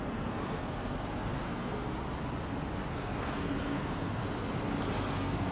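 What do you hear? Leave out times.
New Flyer diesel-electric hybrid transit bus driving by in street traffic, its engine pitch rising as it pulls away, with a few short hisses of air.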